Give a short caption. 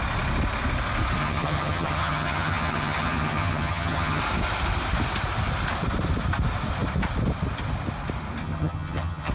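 Caterpillar C7 diesel engine of a 2004 Sterling Acterra flusher truck running as the truck pulls away, its rumble fading with distance.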